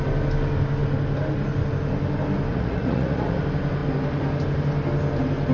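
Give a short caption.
Fishing boat's engine running steadily while underway, a constant drone with water rushing along the hull.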